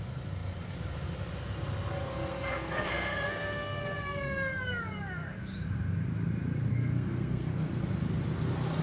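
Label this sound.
rooster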